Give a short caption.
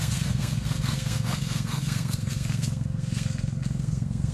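Hand pruning saw cutting dead jackfruit branches.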